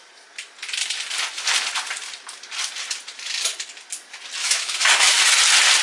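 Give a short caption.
A plastic bag of cauliflower florets crinkling as it is handled and shaken to coat them in sauce.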